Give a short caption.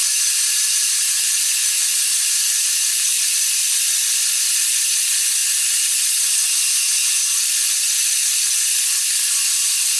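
FYD-32 milling machine with its cutter taking a steady cut in a C45 steel bar: an even, high hissing cutting noise with faint thin whining tones, unchanging throughout.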